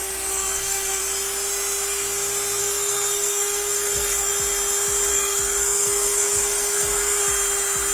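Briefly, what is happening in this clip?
Handheld electric rotary tool running at high speed with a steady whine, its bit grinding loose, frayed page edges inside a book's cut-out cavity.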